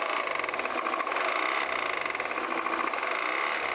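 2018 Volvo XC90 diesel engine running with a fast, even metallic rattle. The mechanic has ruled out the crankshaft damper pulley and thinks it sounds like a worn engine metal bearing, though he is not sure.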